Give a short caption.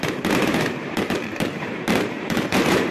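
Aerial fireworks display.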